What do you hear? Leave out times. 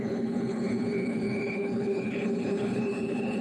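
Model jet turbine of a large RC jet running on the ground.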